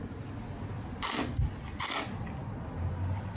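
A man tasting wine with two short airy breaths through the mouth about a second apart, then a faint low hum near the end.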